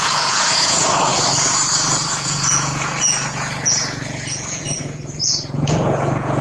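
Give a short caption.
Small birds chirping in short, high calls over a background of insects, with a steady low hum beneath.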